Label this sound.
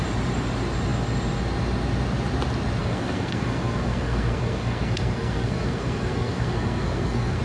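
traffic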